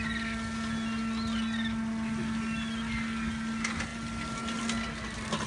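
Fishing boat's deck machinery running with a steady hum over a low rumble, the hum cutting off about five and a half seconds in.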